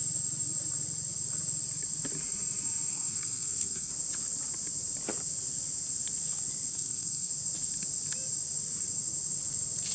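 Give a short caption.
A chorus of insects droning steadily at a high pitch without a break, with a few faint ticks and rustles here and there.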